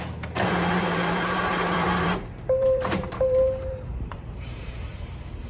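Epson inkjet printer running: a steady whirring of its mechanism for about two seconds, then two short steady tones and a few sharp clicks.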